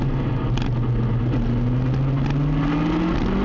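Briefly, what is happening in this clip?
Onboard sound of a motorcycle engine lapping a race track, its revs falling and rising with the throttle and gear changes through the corners, over constant wind rush.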